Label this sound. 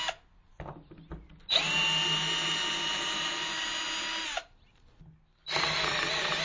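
cordless drill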